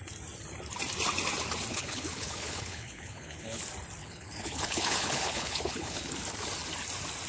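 Steady outdoor noise of sea water lapping and splashing, with no distinct shot or impact standing out.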